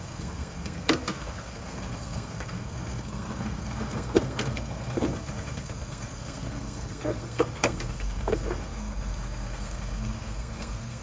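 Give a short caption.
Toast fillings sizzling on a street stall's flat griddle.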